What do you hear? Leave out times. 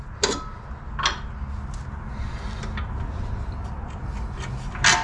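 A few sharp metal clinks and knocks as bolts are pushed through the front strut and steering knuckle.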